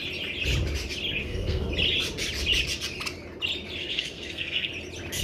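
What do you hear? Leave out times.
Several budgerigars chattering and chirping without pause, a busy high warble with short clicks scattered through it.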